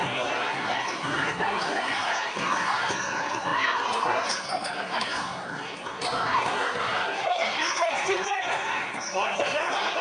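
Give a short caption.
Basketball being played in a gym hall: a ball bouncing on the hardwood floor and steady shouting and chatter from players, coaches and spectators.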